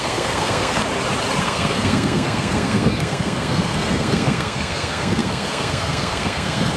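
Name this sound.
rain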